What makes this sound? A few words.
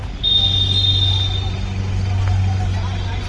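traffic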